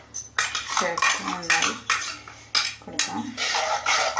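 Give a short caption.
A metal spoon scraping and clinking against the inside of a stainless-steel mixer-grinder jar in quick, repeated strokes. The scrapes and clinks give way to liquid being poured and stirred in a clay pot.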